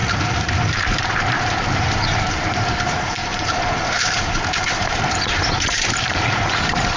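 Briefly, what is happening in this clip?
Riding a bicycle with the camera on board: wind rumbling on the microphone and tyres rolling over pavement.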